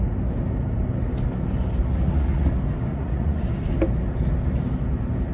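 Steady low background rumble with a few faint soft rustles and a brief short tone about four seconds in.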